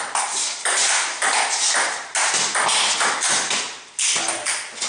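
A table tennis rally: the ball alternately bounces on the table and is struck by the rubber paddles. It makes a quick, steady run of hollow tocks, about two to four a second, each with a short echo off the hard room.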